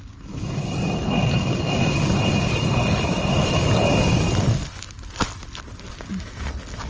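Hand-turned stone quern grinding grain: a steady gritty rumble of stone rubbing on stone for about four seconds, stopping about four and a half seconds in. A few light knocks follow.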